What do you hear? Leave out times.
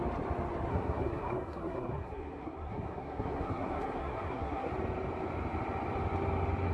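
A vehicle driving slowly along a rocky dirt track.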